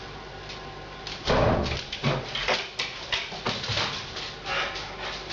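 A dog scrambles over a wooden gate: a heavy thump about one and a half seconds in, then a run of knocks and clicks for a few seconds.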